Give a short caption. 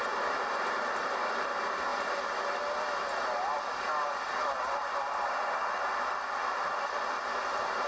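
A Kenwood TR-7950 2-metre FM transceiver tuned to AO-85's 145.980 MHz satellite downlink gives a steady rush of FM receiver noise from its speaker. Faint, wavering voices relayed through the satellite's FM repeater break through the noise now and then.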